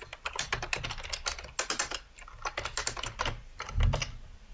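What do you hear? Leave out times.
Typing on a computer keyboard: a quick run of keystroke clicks.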